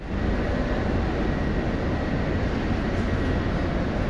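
Steady low rumble and hiss with a faint high steady whine from a Greater Anglia Stadler train standing at the platform, starting abruptly just after the beginning.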